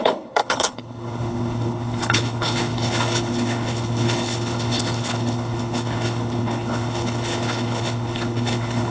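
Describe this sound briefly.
Small metal parts and tools being handled on a workbench, clinking and tapping now and then, over a steady background hum.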